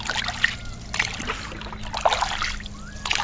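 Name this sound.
water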